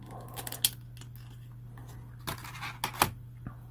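Clear plastic blister packaging crackling and clicking as a tiny diecast metal car is pried out of it by hand: irregular sharp clicks, the loudest just under a second in and again around three seconds in.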